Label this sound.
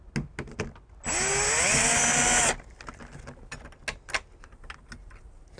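drill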